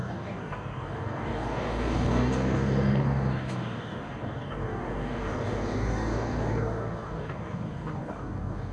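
Caterpillar diesel engine of a Peterbilt 389 semi truck running under way, its note swelling and easing in three waves a few seconds apart, with a thin high whistle rising and falling along with it.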